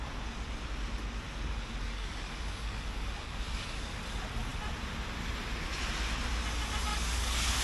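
Wet city street in the rain: a steady hiss of rain and traffic over a low rumble. Over the last couple of seconds a vehicle's tyres hiss past on the wet road, swelling and then dropping away.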